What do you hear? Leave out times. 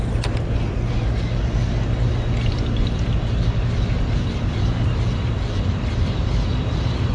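Casting a lipless crankbait on a baitcasting rod and reel.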